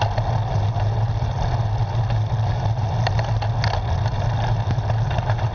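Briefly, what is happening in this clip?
Wind buffeting the microphone of a bike-mounted camera while riding along a road.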